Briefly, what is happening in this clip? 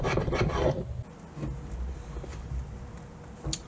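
A bandsaw runs with a steady hum as it cuts a small wooden block.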